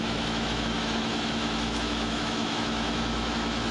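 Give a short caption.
American Standard heat pump outdoor unit running: its three-blade fan whooshes steadily over a constant electrical hum.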